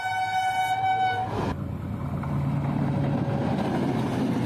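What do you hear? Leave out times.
Diesel locomotives running past close by, a steady rumble of engine and wheels broken by three air-horn blasts.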